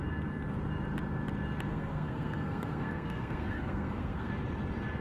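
Diesel locomotive running steadily, a low engine drone with a high steady whine over it and a few sharp clicks scattered through.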